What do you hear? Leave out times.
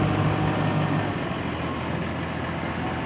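Tractor engine idling steadily.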